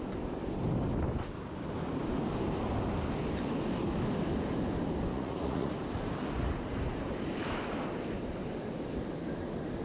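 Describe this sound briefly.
Ocean surf washing on a beach, with wind buffeting the microphone in a loud, steady rumble.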